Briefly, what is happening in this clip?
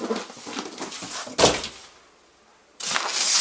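A cardboard carton is turned over and slid up off its styrofoam packing, with cardboard and foam scraping and rustling.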